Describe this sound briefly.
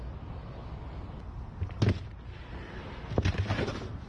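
Giant pumpkins cracking and splitting under an elephant's foot.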